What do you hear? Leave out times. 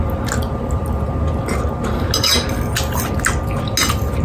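A person chewing food close to the microphone, with a few sharp clicks and taps scattered through.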